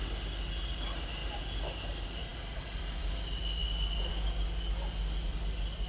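JIALITE NFM-E1080 automatic vertical laminating machine running, with printed sheets feeding through. A steady low machine hum, with a faint high whine that comes and goes.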